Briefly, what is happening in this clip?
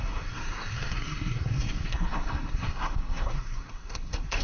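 A motorcycle engine running as it passes by.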